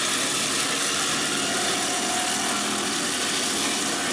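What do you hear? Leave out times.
Vought F4U Corsair's 18-cylinder Pratt & Whitney R-2800 radial engine idling steadily on the ground, its propeller turning.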